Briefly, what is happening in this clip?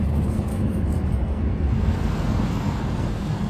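Outdoor ambience of vehicles and road traffic in a snowstorm: a steady low rumble with noise over it. It changes abruptly several times where separate clips are cut together.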